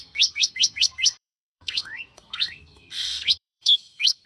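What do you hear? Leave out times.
Common tailorbird singing.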